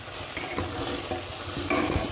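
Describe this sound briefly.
Metal ladle stirring and scraping rice and urad dal frying in a steel pot, with a light sizzle and a handful of sharp clinks and scrapes of the ladle against the pot.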